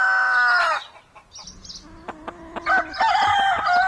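Rooster crowing twice: one crow ends about a second in, and a second crow starts about three seconds in. A few short sharp sounds come in the gap between them.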